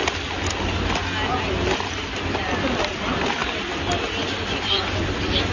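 Busy pedestrian street ambience: passers-by talking and footsteps, over a steady low rumble.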